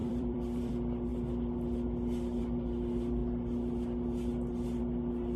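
A steady two-note hum over an even hiss, holding level throughout.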